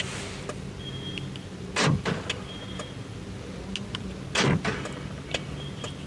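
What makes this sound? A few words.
car door locks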